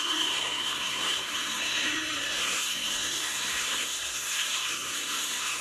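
A power tool running steadily: a loud, even whirring hiss with a faint steady hum under it.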